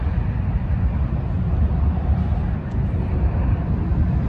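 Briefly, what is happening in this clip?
The BMW X5 xDrive35d's 3.0-litre inline-six twin-turbo diesel idling with a low, steady rumble.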